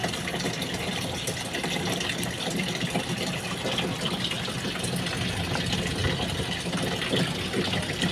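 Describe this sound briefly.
Water running steadily in a fish tub, with a few small splashes.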